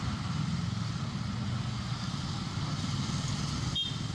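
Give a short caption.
Steady engine and road noise of riding a motorcycle through city street traffic.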